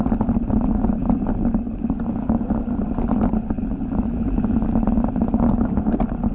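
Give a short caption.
Mountain bike riding fast down a rooty dirt trail: a steady rushing of wind and tyres on the camera microphone, broken by frequent clattering knocks and rattles as the bike goes over roots and rocks.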